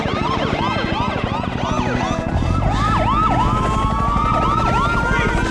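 Police car sirens: fast yelping sweeps, then a slower wail that rises over a few seconds, over a rapid low pulsing.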